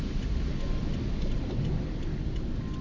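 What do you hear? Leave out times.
A car driving on a wet road, heard as a steady low rumble from the car in motion. A faint, even ticking runs over it through most of the stretch.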